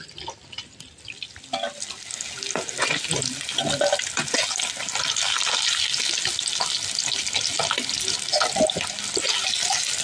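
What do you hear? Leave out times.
Fish frying in hot oil in an aluminium kadai over a wood fire, stirred with a metal spatula.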